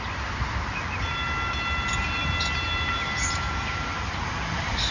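LYNX Blue Line Siemens S70 light rail train approaching, a steady low rumble, with a high-pitched whine that holds one pitch for about three seconds in the middle.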